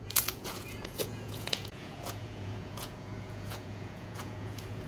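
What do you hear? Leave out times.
Inflating slime squeezed and poked by hand, giving off irregular sharp pops and crackles as trapped air bubbles burst.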